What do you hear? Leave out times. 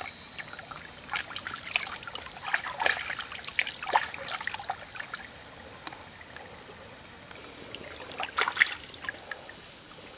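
Stream water splashing and trickling in short bursts as hands rinse a fish in it, over a steady high-pitched insect drone.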